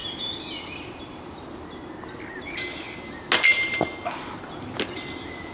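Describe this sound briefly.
Disc golf putts striking the chains of a metal basket.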